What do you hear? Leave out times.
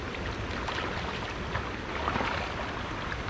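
Water splashing and churning as tilapia thrash inside a cast net in a shallow river, a steady mix of small splashes over a low wind rumble on the microphone.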